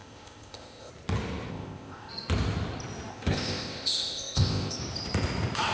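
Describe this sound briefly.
Basketball bouncing on a hardwood court in a large gym hall, with players' voices calling out in the background.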